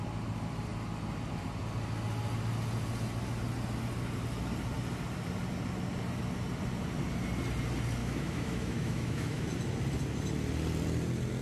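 Alsthom diesel-electric locomotive's engine running steadily under load as it pulls a short train away, with the carriages rolling past on the rails. Near the end the engine tone glides in pitch and there is a brief high clink.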